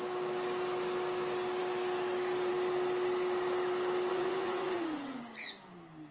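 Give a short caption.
Shop-Vac wet/dry vacuum, socks taped over its exhaust ports, running with a loud steady whine.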